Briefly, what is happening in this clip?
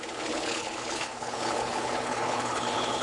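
Drill press running with a twist bit boring through a plywood board, a rasping cut over a steady motor hum.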